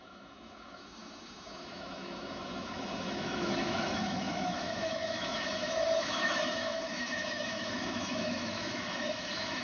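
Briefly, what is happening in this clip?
Deutsche Bahn ICE high-speed train passing through a station at speed.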